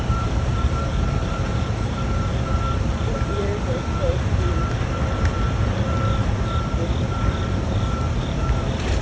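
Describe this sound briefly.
Steady low background rumble with a thin, high steady tone sounding on and off through most of it.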